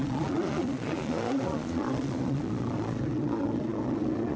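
Two-stroke 1200 cc Yamaha engine of a stand-up freestyle jet ski running at speed, its pitch rising and falling through the first two seconds as it turns, then holding steadier.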